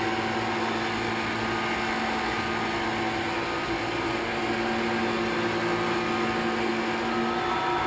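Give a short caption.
Hoover Platinum cordless stick vacuum running steadily with a whining motor hum.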